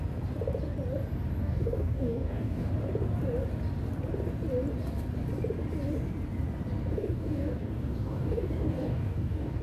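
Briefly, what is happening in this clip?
Feral rock pigeons cooing: many short, low coos in quick succession, overlapping one another, over a steady low rumble.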